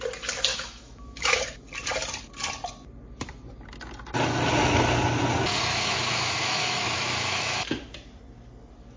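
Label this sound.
pouring water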